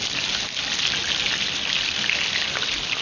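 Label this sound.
frying buns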